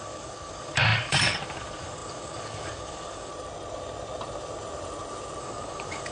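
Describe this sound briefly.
Cooking at a steel saucepan: a few sharp metal clinks and knocks, and longer stretches of dry, steady rasping from a hand-crank flour sifter sifting flour.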